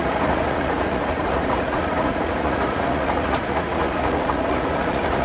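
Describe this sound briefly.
Heavy truck's engine idling steadily.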